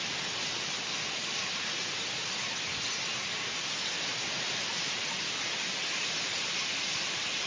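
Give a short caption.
Steady hissing din of a huge flock of black birds flying overhead.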